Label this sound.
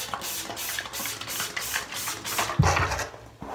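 hairbrush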